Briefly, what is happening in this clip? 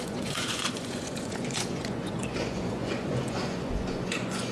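A bite into a crispy breaded fried chicken wing (a McDonald's Mighty Wing).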